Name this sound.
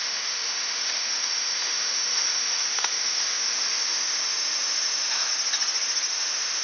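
insects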